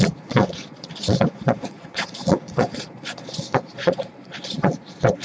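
A printed paper sheet handled and shifted in the hand: soft rustling with scattered light, irregular clicks and taps.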